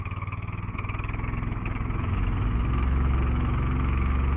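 Small single-cylinder petrol engine of a Woodster PC 13 plate compactor (4.8 kW / 6.5 hp) on its first cold run, speeding up from idle and getting louder over the first couple of seconds, then running steadily at the higher speed.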